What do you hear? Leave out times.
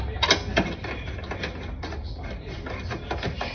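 Ratchet wrench clicking in short runs as a bolt on a front splitter's mounting bracket is turned.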